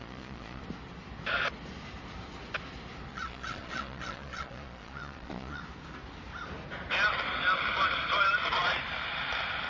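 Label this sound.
train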